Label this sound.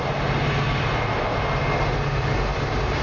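train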